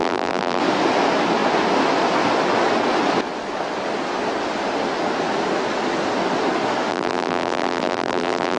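Steady rushing of a fast-flowing stream, dropping abruptly a little in level about three and a half seconds in.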